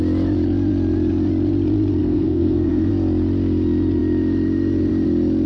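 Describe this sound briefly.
2019 Apollo 250RX dirt bike's engine running under throttle on a ride, its pitch rising and falling with the throttle.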